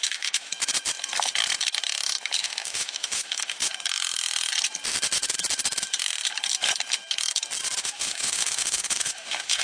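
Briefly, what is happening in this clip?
MIG welder crackling as it welds a steel patch panel into a car's rear floor pan, in short welds with brief pauses between them.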